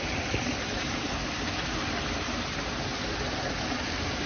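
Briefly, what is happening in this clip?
Steady rush of shallow water flowing along a narrow lined drainage channel, with a steady low rumble underneath.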